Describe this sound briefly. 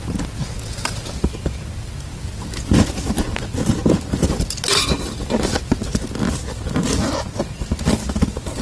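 Irregular taps, knocks and tearing of a cardboard carton as holes are cut into it by hand, with a few sharper knocks standing out.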